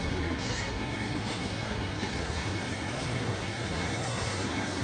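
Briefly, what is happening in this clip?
Double-stack intermodal freight train rolling steadily past: a continuous loud rumble of wheels and cars on the rails.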